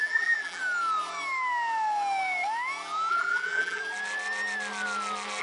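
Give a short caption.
Several fire engine sirens wail together.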